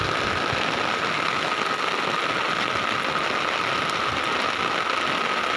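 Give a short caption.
Heavy rain falling steadily and drumming on an umbrella overhead.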